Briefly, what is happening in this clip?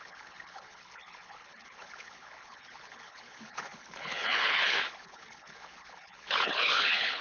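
Cougar snarling at a black bear.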